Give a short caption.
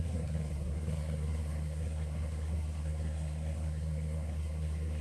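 Chevrolet C6 Corvette V8 starting.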